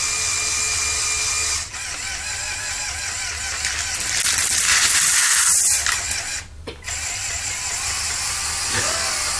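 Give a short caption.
Electric motors and plastic gears of a motorized LEGO Technic Liebherr R 9800 excavator model running in several short spells that start and stop abruptly.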